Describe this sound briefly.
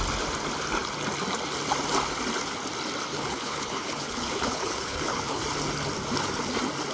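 Muddy floodwater rushing steadily out through a breach in a beaver dam as the dam is cleared, a continuous stream-like rush of churning water.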